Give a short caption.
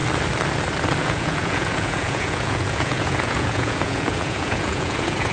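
Steady hiss of rain and of cars and motorbikes running and passing on a wet road.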